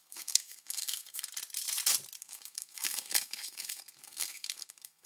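Foil trading-card pack wrapper crinkling as it is torn open and handled, in two spells of crackling.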